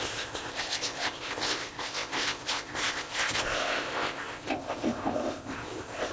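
Soft rustling and scratching as a sheepskin bagpipe bag and its leatherette lining are handled and smoothed by hand, with a sharper click about four and a half seconds in.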